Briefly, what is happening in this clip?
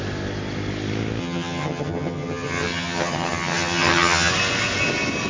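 Small youth ATV engines revving up and down as the quads ride over sand, their pitch rising and falling several times.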